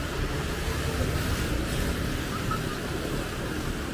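Street traffic of motorbikes and cars running past, a steady low rumble of engines.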